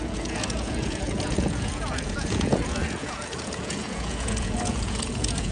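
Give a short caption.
Crowd chatter: many people talking at once, none clearly, over a steady low rumble.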